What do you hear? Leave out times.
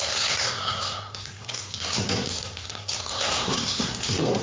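Clear plastic wrapping crinkling and crackling as it is pulled off a new 5x5 speed cube.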